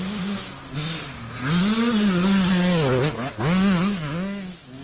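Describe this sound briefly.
Youth dirt bike engines revving on a woods trail, their pitch rising and falling over and over as the riders get on and off the throttle.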